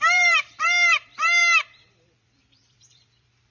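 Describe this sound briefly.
Male Indian peafowl calling.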